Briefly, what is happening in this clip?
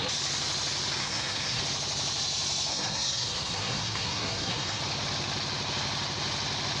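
Engine-driven circular sawmill running steadily.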